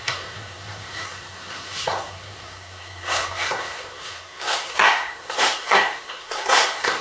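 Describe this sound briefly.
Chef's knife cutting a raw fennel bulb on a wooden chopping board.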